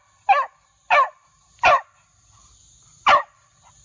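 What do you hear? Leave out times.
Beagle barking: short, sharp single barks in an irregular series, some in quick runs of three or four, over a faint steady hiss.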